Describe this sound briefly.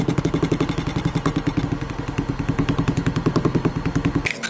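Kitchen prep sounds.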